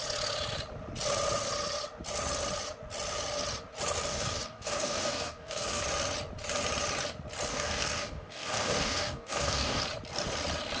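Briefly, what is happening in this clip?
An electric wood lathe runs with a steady motor hum while a hand-held gouge cuts the spinning wood blank, a rough hiss of shavings being peeled off.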